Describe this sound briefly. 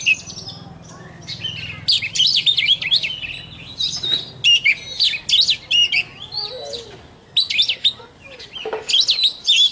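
White-rumped shama singing a long, rapid run of varied high-pitched phrases, broken by a few short pauses.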